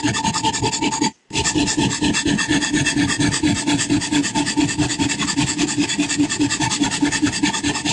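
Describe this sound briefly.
Sharpening stone worked rapidly back and forth along a scissor blade's edge in a guided sharpening system: long runs of fast, even rasping strokes.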